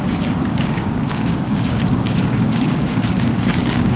Part one of a soundwalk on July 18th, 2010 for World Listening Day in Greenlake Park in Seattle Washington.
WA, USA, 18 July 2010, 12:00